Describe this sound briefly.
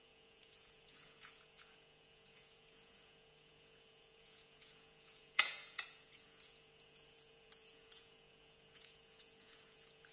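Two metal forks clinking and scraping against a ceramic plate as they pull fried haddock fillets apart into shreds. The clicks are irregular and light.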